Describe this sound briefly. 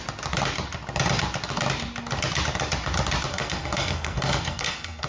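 Speed bag being punched continuously with both fists: a fast, unbroken run of rapid knocks as the bag rebounds off the platform.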